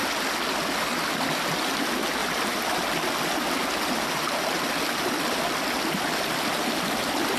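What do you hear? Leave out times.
Shallow stream rushing and splashing over rocks and a small drop, a steady, unbroken water sound.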